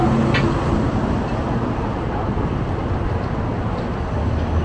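Steady low rumble and hubbub of a busy city or station space, with faint indistinct voices at the start and a short click just under half a second in.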